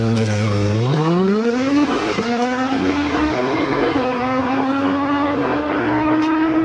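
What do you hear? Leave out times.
Sports car engines: a 2017 Acura NSX accelerating away through three upshifts, its pitch climbing and dropping back with each shift.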